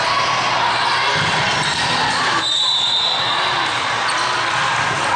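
Busy indoor volleyball gym: a steady echoing din of balls being struck and bouncing, sneakers squeaking on the court floor, and people talking.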